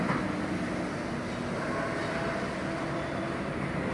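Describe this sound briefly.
Steady hum of a running hydraulic CNC press brake, with a few short knocks.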